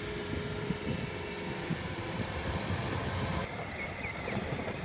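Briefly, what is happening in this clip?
Kubota combine harvester's diesel engine running steadily as it crawls through a flooded paddy.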